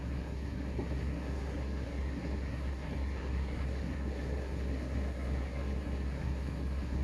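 Large diesel engine idling: a steady, unbroken low drone.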